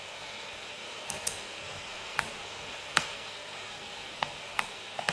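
Scattered clicks of a computer mouse and keyboard, about eight in all at irregular spacing, over a steady hiss.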